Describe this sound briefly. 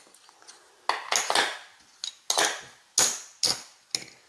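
Casino chips clicking against one another as they are picked up and set down in stacks on a craps table: about a dozen sharp clicks at irregular intervals, some in quick pairs.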